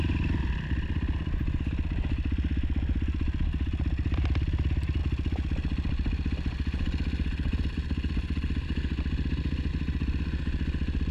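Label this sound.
motorcycle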